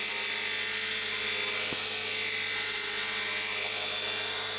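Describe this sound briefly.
Align T-Rex 250 electric RC helicopter in a scale Mi-24 Hind fuselage flying: the steady high-pitched whine of its motor and the buzz of the spinning rotors.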